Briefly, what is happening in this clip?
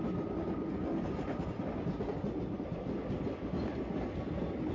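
Express train made up of ICF passenger coaches running at speed: a loud, steady running noise of the wheels on the rails.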